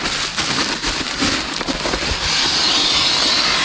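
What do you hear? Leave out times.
Nylon fabric of a sleeping bag and its stuff sack rustling and crinkling as they are handled, with many small crackles.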